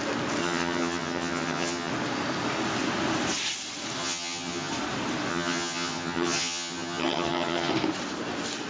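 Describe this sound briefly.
Diced onions sizzling as they fry in fat in a large stainless steel stock pot, stirred with a wooden spoon.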